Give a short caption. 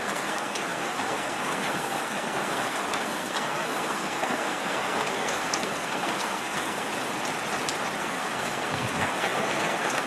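Steady rain falling on the leaves of the surrounding woods, an even hiss with scattered sharper drips.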